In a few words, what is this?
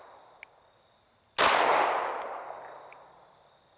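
pistol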